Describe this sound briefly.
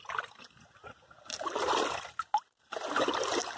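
A hand sloshing and splashing through shallow river water while scooping up wet pebbles, in several bursts with brief pauses between them.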